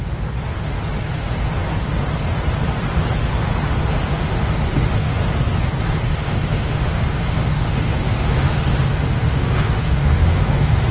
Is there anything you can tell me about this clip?
Soundscapes > Urban
AMBTraf-Samsung Galaxy Smartphone, CU Traffic, During Thunderstorm, Nighttime, Cars, Trucks, Brakes, Honks, Passes Nicholas Judy TDC
A traffic during a night thunderstorm. Cars, trucks moving with horns honking, brakes, passing and thunder rumbling, quiet insect noise and rain throughout.